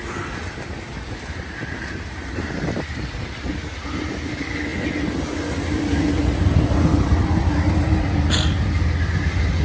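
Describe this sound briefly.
Amtrak California Zephyr's double-deck Superliner passenger cars rolling past at low speed.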